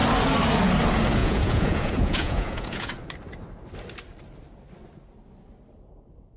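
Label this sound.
blast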